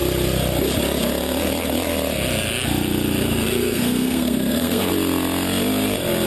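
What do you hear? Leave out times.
Classic 500cc motocross bike's engine revving under hard riding, its pitch rising and falling again and again as the throttle is opened and shut, heard onboard with wind rushing past.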